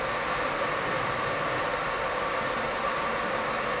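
LabelMark fiber laser marking machine running while it engraves a square into metal: a steady hum with two held tones, one mid and one higher.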